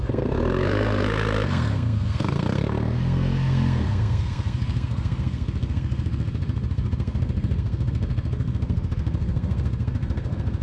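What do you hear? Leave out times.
ATV engine revving hard and running under load as the quad plows through a deep water-filled mud hole.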